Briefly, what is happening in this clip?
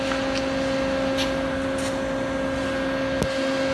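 Doosan Lynx 220LC CNC lathe running a program.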